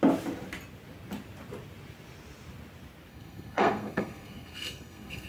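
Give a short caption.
Glass serving bowls knocking against a wooden tabletop and a metal plate as they are picked up and set down.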